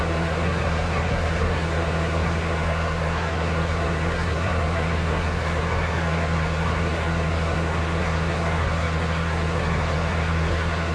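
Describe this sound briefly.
Gas engine of a pressure washer running steadily at constant speed, a continuous drone with no change in pitch.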